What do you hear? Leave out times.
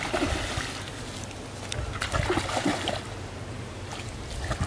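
A hooked fish thrashing at the water surface on a taut fishing line, splashing in two bouts.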